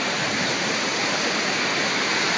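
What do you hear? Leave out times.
Steady rush of the Reedy River waterfall: an even, unbroken hiss of falling water.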